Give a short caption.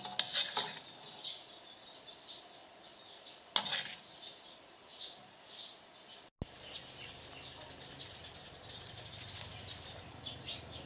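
A metal spoon scraping and clinking against an aluminium wok and a ceramic bowl while serving stir-fried red ant eggs.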